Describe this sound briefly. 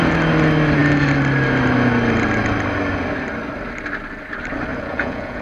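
Kawasaki ZR-7's air-cooled inline-four running at steady road speed with wind rushing over the onboard microphone.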